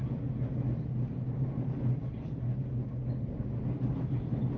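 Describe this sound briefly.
Gotha T57 tram running along the track, heard from on board: a steady low drone of the running gear and rolling wheels.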